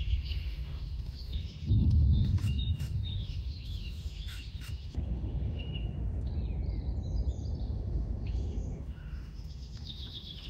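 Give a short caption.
Songbirds chirping and singing throughout, over sharp clicks and taps of knife work on a raw goose on a wooden cutting board.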